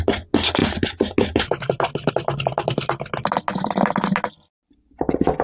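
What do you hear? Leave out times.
Kinetic sand crunching and crackling as it is pressed and cut with metal tools.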